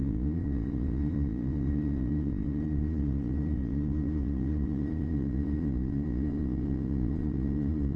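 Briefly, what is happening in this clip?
Jet airliner cabin noise after takeoff: the engines' loud, steady drone heard from inside the cabin, with a deep hum, an even rumble and a thin high whine.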